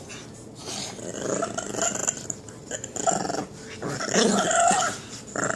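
Pug growling in several separate bouts while it mouths and bites at a hand in play.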